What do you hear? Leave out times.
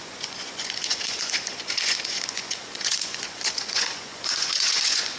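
Plastic packaging crinkling, with small scattered clicks, as a small circuit-board camera module is handled and its clear plastic wrapping is taken off.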